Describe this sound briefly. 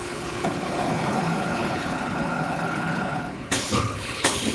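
Steady mechanical hum with a faint whine from a Haas Servo 300 bar feeder and its CNC lathe running.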